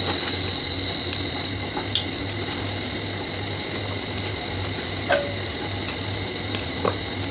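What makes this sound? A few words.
plant stems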